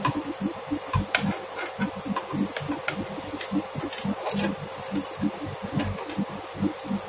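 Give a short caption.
Metal knitting needles clicking and tapping against each other as wool is knitted.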